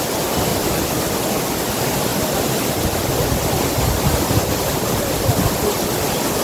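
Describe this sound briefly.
Waterfall pouring down a rock face into a plunge pool.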